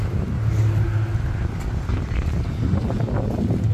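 Tractor diesel engine running steadily at low speed, a continuous low hum.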